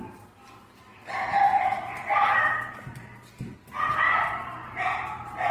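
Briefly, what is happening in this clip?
Several puppies yapping and growling in play as they wrestle, in bursts.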